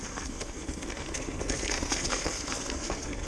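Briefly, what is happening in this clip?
Riding noise from a 2022 Cube Stereo Hybrid 160 full-suspension e-mountain bike on a wet, loose dirt trail: tyres rolling over mud and leaves with knocks and rattles from the bike over bumps.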